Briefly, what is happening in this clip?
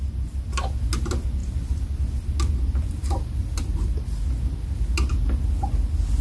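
Scattered light clicks and ticks, about eight, irregularly spaced, as a small screwdriver pries the rubber vent caps off a 12-volt lead-acid battery's cells, over a low steady hum.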